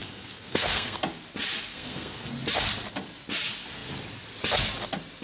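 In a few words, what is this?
envelope machine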